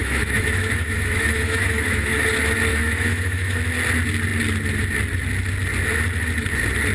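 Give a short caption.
Streetstock dirt-track race car engine at racing speed, heard from inside the cockpit.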